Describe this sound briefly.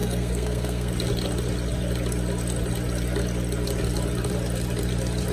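Aquarium water circulating: a steady trickle and splash of water with a steady low pump hum beneath it.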